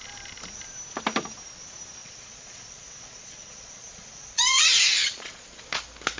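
Monkey squealing: a loud, shrill squeal with quick rising chirps about four and a half seconds in, then a few short rising calls near the end, over a steady high thin whine.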